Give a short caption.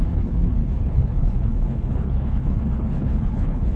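A car being driven: a steady low rumble of engine and road noise, with the engine note rising and falling as the car speeds up and slows. A few sharp clicks sound over it.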